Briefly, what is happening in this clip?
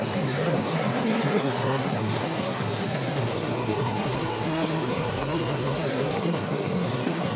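Engines of several classic-bodied dirt-track race cars running hard as a pack laps the oval. Their pitches shift and overlap in a steady din that swells as the cars come past.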